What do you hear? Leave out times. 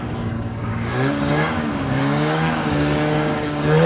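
Polaris TX340's two-stroke engine, freshly rebuilt with new rings and a honed cylinder, running under way on the snowmobile.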